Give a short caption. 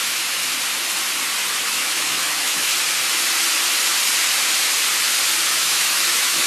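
N scale model train running on the layout track: a steady rushing hiss of wheels on rail, with a faint low motor hum that wavers in pitch.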